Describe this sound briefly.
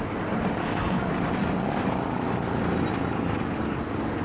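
A steady low rumble of a running engine.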